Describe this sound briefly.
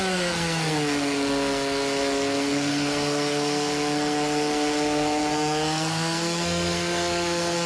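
Portable fire pump's engine running flat out while the pump drives water through the attack hoses.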